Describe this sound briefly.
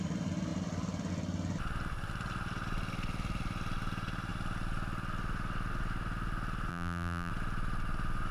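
Small gas engine with a recoil starter pushing a homemade PVC boat, running steadily at a constant speed. It is heard up close.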